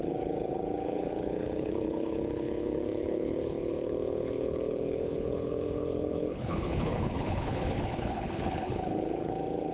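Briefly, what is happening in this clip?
Go-kart engine running hard through laps, heard from on board the kart.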